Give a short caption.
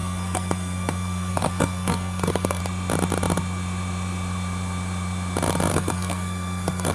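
ExcelStor Technology CT210 10.2GB hard drive spinning with a steady hum while its heads seek in irregular clicks and chatter as Windows XP saves settings and shuts down.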